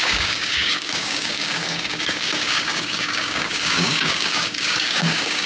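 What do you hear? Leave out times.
Bubble wrap and plastic packaging rustling and crinkling as it is pulled off by hand, with a few sharp clicks.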